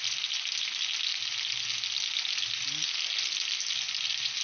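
Salmon fillets frying in foaming butter with garlic and thyme in a nonstick skillet: a steady, dense sizzle with fine crackling spatter.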